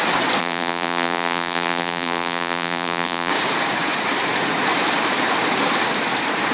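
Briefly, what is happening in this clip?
Heavy rain falling steadily, a constant hiss with scattered ticks of drops striking.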